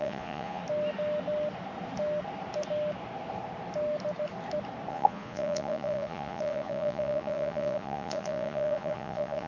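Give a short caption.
Morse code being sent with a small CW paddle on a portable ham transceiver: a single steady sidetone keyed on and off in dots and dashes, with faint sharp clicks from the paddle.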